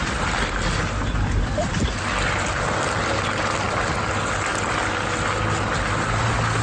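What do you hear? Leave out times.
Off-road 4x4 engine running as the vehicle drives the track.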